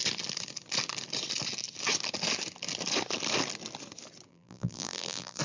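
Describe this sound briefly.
Trading card pack wrappers crinkling and tearing in irregular bursts as 2018 Diamond Kings hobby packs are opened by hand.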